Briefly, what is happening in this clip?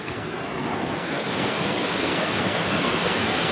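Waterfall rushing.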